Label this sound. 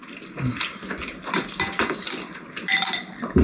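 slurping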